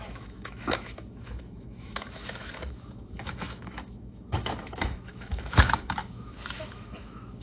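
Handling noise from a plastic Traxxas RC truck chassis being turned over and moved about on a rubber work mat: scattered clicks and knocks with rustling between, the sharpest knock about five and a half seconds in.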